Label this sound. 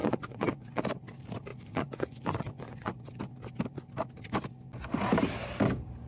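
plastic bottles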